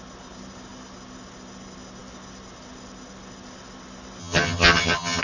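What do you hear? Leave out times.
Steady low electrical hum from the webcam's recording.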